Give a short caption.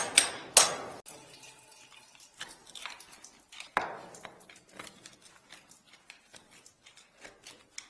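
Metal clanking and knocking from drain-cleaning tools and pipe fittings being handled.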